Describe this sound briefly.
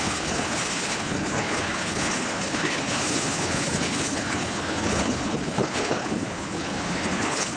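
Demolition excavator's crusher jaws working into a concrete building: continuous crunching and clattering of breaking concrete and falling rubble, with a steady drone underneath.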